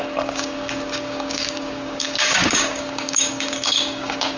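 Light clicks, taps and rustles of hands handling a Kinder Surprise's plastic toy capsule and its folded paper insert, with a louder clatter and crinkle about two and a half seconds in. A steady low hum runs underneath.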